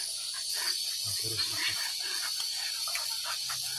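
Leashed hunting dogs excited at the start of a boar hunt, straining forward and vocalising, with a few short low growls about one and a half seconds in.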